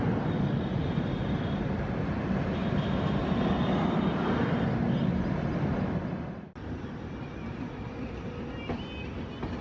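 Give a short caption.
Passenger train coaches rolling over the tracks below, a steady loud rumble of wheels on rail.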